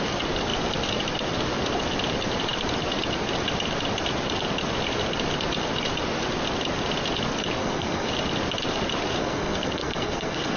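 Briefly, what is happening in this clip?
Underwater ambient sound picked up through a camera housing: a dense, irregular crackle of small clicks over a faint hiss.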